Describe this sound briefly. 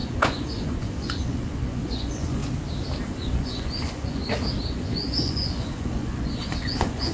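Small birds chirping faintly in quick, short high notes.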